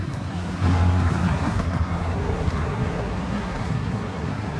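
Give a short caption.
Low, steady rumble of vehicle engines and traffic.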